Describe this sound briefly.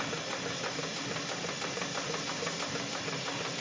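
Hightex #7373BP automatic spiral sewing machine running steadily, its needle stitching a spiral through a thick stack of cloth discs to make a buffing wheel, with a fast, even stitching rhythm and a steady hiss.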